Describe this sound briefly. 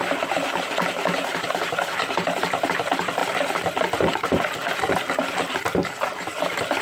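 A wire whisk beating thick, runny cake batter in a mixing bowl: rapid, continuous whisking with many quick ticks of the wires against the bowl.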